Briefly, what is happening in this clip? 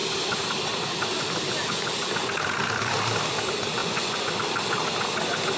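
A 7¼-inch gauge Black 5 live-steam locomotive working a train.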